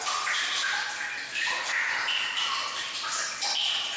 Short soundscape of an underground mine. Rain into the tunnel and reverb.